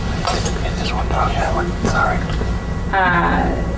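A speaker's hesitation pause: a click and faint, soft voice sounds, then a drawn-out spoken "uh" about three seconds in, over a steady room hum.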